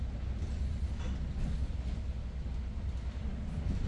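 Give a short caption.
Cabin sound of a 2019 Daewoo NEW BS090 city bus under way.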